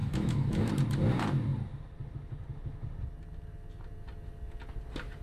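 Bajaj Pulsar 135's single-cylinder engine running with a quick run of clicks, then dropping to a quieter idle about one and a half seconds in.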